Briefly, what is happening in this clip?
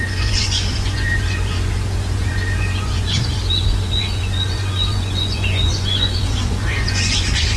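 Many songbirds chirping and calling together in an evening chorus.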